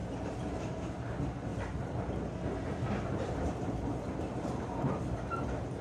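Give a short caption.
Passenger train rolling along the track, heard from the coach window: a steady rumble of wheels on the rails with irregular clicks and clatter.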